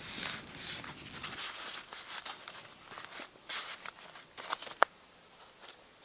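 Green husks being torn and peeled off fresh ears of corn by hand: crackly tearing and rustling, with one sharp snap about four and a half seconds in.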